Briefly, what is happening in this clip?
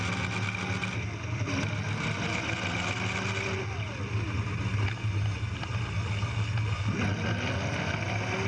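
Electric motor and drivetrain of a Power Racing Series car, a modified Power Wheels ride-on, running at speed with a steady hum and a high whine.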